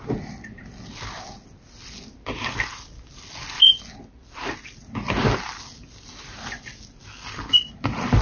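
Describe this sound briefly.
A hand squeezing and mixing shredded chicken, chopped coriander and mashed potato in a plastic bowl: soft, scattered squishing and crackly rustling.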